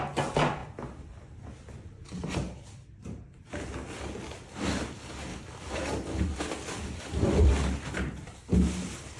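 Rummaging through foam packing in a wooden shipping crate and lifting out a plastic-wrapped part: scattered scuffs and knocks, with two dull thumps near the end.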